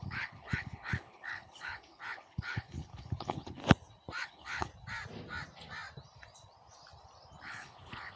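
A bird calling in a quick run of short repeated notes, about two or three a second, then a second, shorter run near the end. Soft knocks underneath, with one sharp click about three and a half seconds in.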